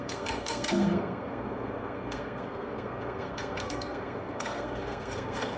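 Scattered light clicks and ticks of a cable being worked through a bicycle frame's internal routing, a small cluster in the first second and more from a little past the middle.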